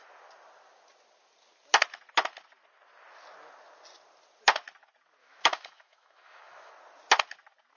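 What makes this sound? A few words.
gunshot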